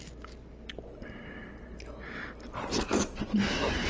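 Breath blown hard out through the nose right at the microphone: two loud sharp puffs about three seconds in, then a long breathy exhale. Before that come faint clicks of a skewer picking at dragon fruit flesh and a thin whistling tone.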